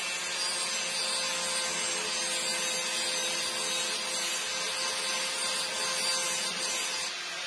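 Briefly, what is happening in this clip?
Corded angle grinder running steadily and grinding down a dented spot on a router's base plate, so that this reference surface sits flat.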